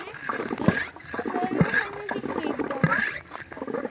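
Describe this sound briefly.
Air being pumped through a hose into a plastic-bottle water rocket on its launch pad.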